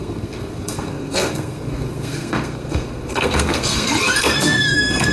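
A door being opened: a squeal that rises and then holds steady through the second half, with a few sharp clicks and knocks.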